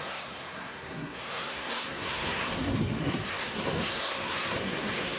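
Racing quadcopter's brushless motors (Racerstar BR2205 2600kv, on a 3S battery) spinning up, a whine whose pitch wavers up and down from about one and a half seconds in, under heavy wind noise on the microphone.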